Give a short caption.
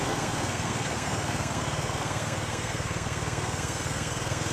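Small motorbike engine running while riding, with steady wind and road noise.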